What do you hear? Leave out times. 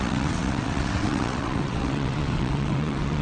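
Road traffic on a highway: a steady low engine hum over the hiss of road noise.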